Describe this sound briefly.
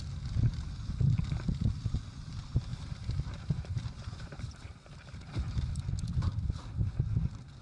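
Mountain bike descending a dry dirt trail: wind buffeting the on-bike microphone, tyres rolling over dirt and dry leaves, and a run of rattles and knocks from the bike over bumps.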